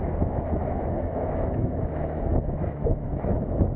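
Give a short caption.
Daihatsu Feroza's engine running as the small SUV drives down a snowy slope and across flat snow, heavily masked by wind buffeting the microphone.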